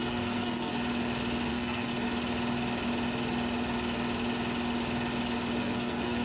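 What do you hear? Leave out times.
16mm film projector running: a steady mechanical whir with a constant hum that does not change.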